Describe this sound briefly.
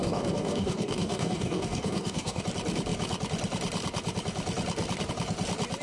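Small outrigger fishing boat's engine running steadily under way, a fast, even putter with no change in speed.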